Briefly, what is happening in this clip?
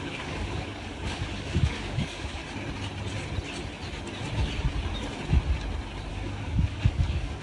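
Handling noise from crocheting yarn with a metal hook: a low rumble with irregular soft knocks and faint rustles as the hands work the stitches.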